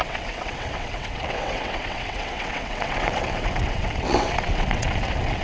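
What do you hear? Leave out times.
Mountain bike tyres rolling over a gravel trail: a steady crunching hiss, with two knocks from the bike over bumps.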